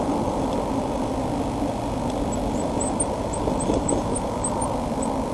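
A steady low rumbling noise underlies everything. Partway through comes a run of about a dozen short, very high, thin peeps from week-old blue tit chicks in the nest box, with a few faint rustles.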